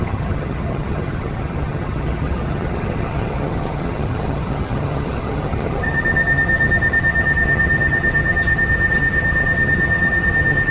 Maintenon, France - Maintenon station
On the Maintenon station platform, my brother Nicolas will catch his train to Paris. This is an early quiet morning on the platform, with a lot of workers commuting to Paris.